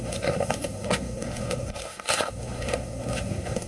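Fingers picking at packing tape on a clear plastic container, giving faint crinkles and a few sharp plastic clicks, the loudest about a second in and another just after two seconds.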